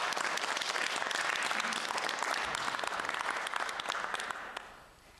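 Audience applauding, dense clapping that fades away about four and a half seconds in.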